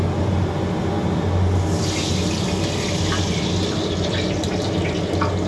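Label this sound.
water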